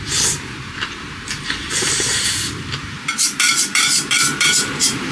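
Ramen noodles and broth slurped from a stainless steel cup, then a quick run of sharp, ringing metallic clinks in the second half as a utensil knocks against the steel cup.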